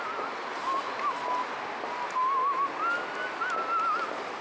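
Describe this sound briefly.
A person whistling a wandering tune, the pitch gliding up and down in short phrases.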